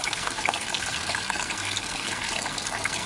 Owl Creek, Queeny Park, Town and Country, Missouri, USA - Owl Creek Cascade
Recording from cascade in Owl Creek in Queeny Park
Missouri, United States, 16 August 2022